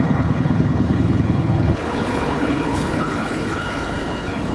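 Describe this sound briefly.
Scania V8 diesel truck engine running with a deep, loud rumble.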